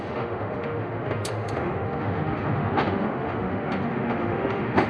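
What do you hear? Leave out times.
Steady rumbling background noise with scattered sharp metallic clicks, a dozen or so, from a socket wrench and lug bolts being worked on an alloy wheel.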